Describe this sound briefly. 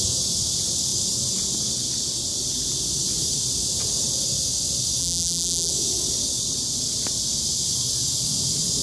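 A chorus of cicadas droning: a steady, loud, high-pitched buzz that hardly varies.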